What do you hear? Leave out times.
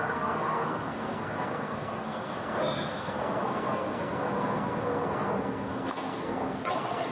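Tennis crowd murmuring steadily between points.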